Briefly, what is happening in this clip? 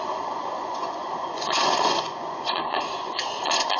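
Sharp clicks and taps of a northern cardinal pecking and cracking sunflower seeds in a feeder tray: a few single clicks.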